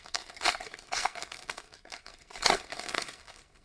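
Foil trading-card pack wrapper crinkling as hands pull it open, in a run of uneven rustles with the loudest about two and a half seconds in.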